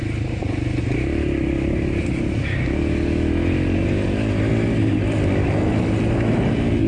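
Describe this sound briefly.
Dirt bike engine ridden hard on a rough wooded trail, its revs rising and falling over and over as the throttle is worked.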